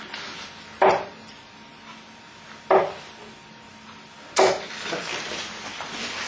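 Three steel-tip darts thudding one after another into a Winmau Blade 4 sisal bristle dartboard, one sharp thud about every second and three quarters.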